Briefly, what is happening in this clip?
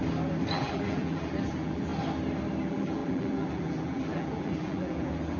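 Interior of a moving city bus: the engine and drivetrain hum steadily in several tones over road rumble, with occasional faint rattles.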